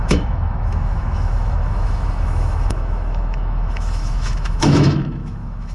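A sharp click about half a second in, then a loud slam with a short metallic ring about four and a half seconds in as a sheet-metal access door on a Cat 938 wheel loader is shut. A steady low rumble runs underneath.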